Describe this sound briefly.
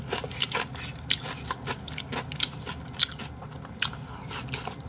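Close-up eating of jjapagetti noodles with thin-sliced pork belly: chewing, with small clicks of chopsticks against the plate.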